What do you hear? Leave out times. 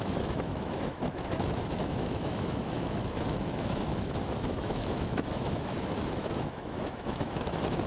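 Wind buffeting the microphone: a steady, dense rushing noise, heaviest in the low range.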